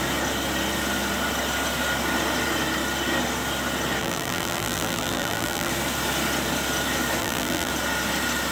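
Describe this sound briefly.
Truck-mounted borewell drilling rig running steadily under load, its engine and air compressor droning while air-blown water and rock cuttings gush out of the bore around the drill rod. The gush is the water flow the bore has struck.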